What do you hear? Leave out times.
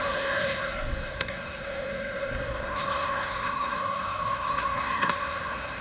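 Worx Landroid S WR130E robot lawn mower running with a steady, quiet whine from its motors.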